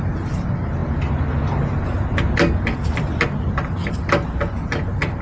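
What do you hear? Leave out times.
Chickens pecking and tapping at hard surfaces: a scatter of irregular sharp clicks.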